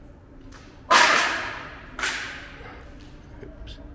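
Two sudden sharp impacts about a second apart, the first much louder, each trailing off briefly in the bare room.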